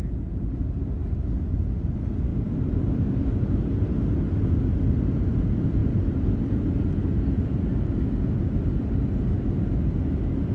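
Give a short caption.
Boeing 737-900 on its landing rollout, heard from inside the cabin.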